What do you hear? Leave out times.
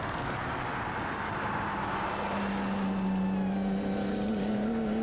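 1992 Nissan Skyline GTS-t's turbocharged straight-six driven hard.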